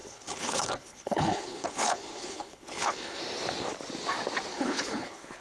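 A few short, scratchy strokes as a pencil marks an angled cut line across a weathered 2x6 board, mixed with the crunch and rustle of hands and knees shifting in snow.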